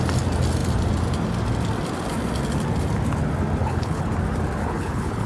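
Street traffic at an intersection: a steady low engine hum under road noise, with a few light clicks.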